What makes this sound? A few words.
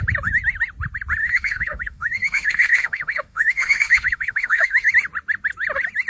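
goose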